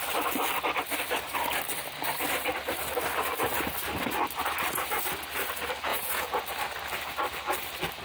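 A dog panting in short, uneven breaths.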